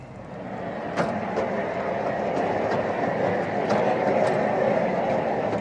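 A Norwood LumberMax HD38 sawmill's saw head carriage being pushed by hand along its steel bed track. Its wheels make a steady rolling rumble on the rails, with a few light clicks, building over the first second and dying away near the end as it stops.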